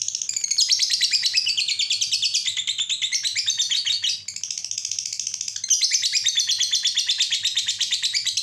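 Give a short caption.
Lovebird ngekek.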